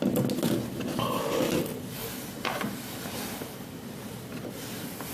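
Handling noise from a small circuit board being unplugged: a cluster of sharp clicks and scrapes just under half a second in as an Arduino Pro Mini is pulled from its pin-header socket, then rustling and one more click about two and a half seconds in as the board is moved.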